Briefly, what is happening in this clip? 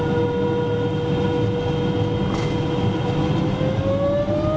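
Boeing 777-300ER's GE90 turbofan engines at takeoff power, heard from inside the cabin.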